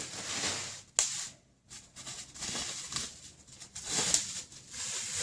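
Bubble wrap rustling and crinkling in irregular bursts as it is pulled out of a cardboard box, with a sharp click about a second in.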